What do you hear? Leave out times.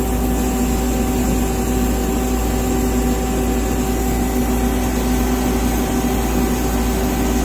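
Hurco TMM 8 CNC lathe machining a part under flood coolant: a steady running hum with several held tones over the hiss of the coolant spray, smooth and quiet.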